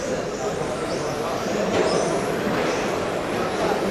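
Electric brushless 13.5-turn RC touring cars running on a carpet track, their motors whining in high-pitched glides that rise and fall as they accelerate and brake, over a steady wash of hall noise.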